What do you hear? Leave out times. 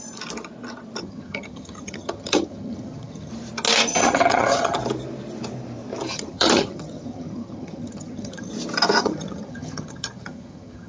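Sparse, quiet clicks and taps of small hard objects being handled.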